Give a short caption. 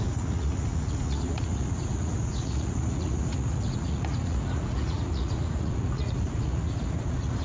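Cicadas buzzing.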